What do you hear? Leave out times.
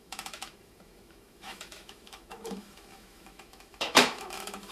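Irregular clicks, taps and knocks of things being handled at a desk.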